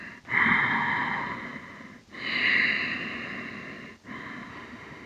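A person breathing slowly through the nose close to a headset microphone. The breaths are airy and come about every two seconds; each starts sharply and fades away.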